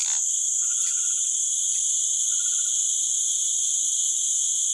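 Steady, shrill insect chorus of forest crickets or cicadas, a continuous high-pitched drone. A faint, short pulsing call sounds twice, about a second in and again around two and a half seconds.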